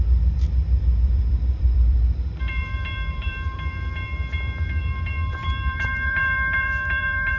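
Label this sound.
freight train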